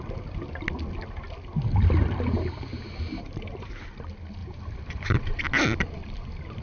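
Underwater scuba breathing heard through a diving camera's housing: rumbling bursts of exhaled regulator bubbles about two seconds in and again near the end, with a louder bubbling gurgle around five to six seconds in.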